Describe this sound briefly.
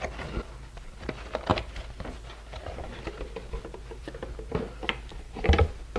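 Handling of a cardboard champagne gift box as the bottle is slid out of it: scattered light clicks, scrapes and rustles of cardboard and glass.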